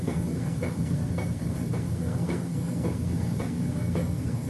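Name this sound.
ticking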